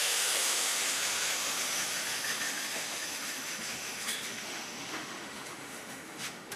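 Angle grinder winding down after grinding a steel muffler flange: its whine drops in pitch and its hiss fades over several seconds. A few sharp clicks come near the end.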